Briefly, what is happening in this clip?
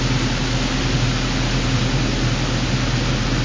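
Waterfall rushing steadily where it falls into the lake, with a low steady hum underneath.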